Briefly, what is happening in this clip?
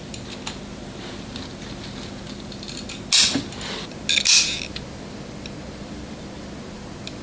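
Long thin-bladed trimming scissors snipping small plant stems.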